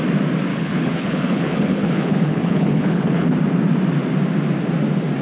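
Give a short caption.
Ocean surf washing onto the beach, with wind buffeting the microphone.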